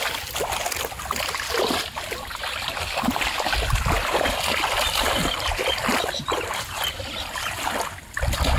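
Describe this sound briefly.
Hands splashing and sloshing in shallow, weedy floodwater while grabbing at a catfish, with repeated uneven splashes and trickles of water.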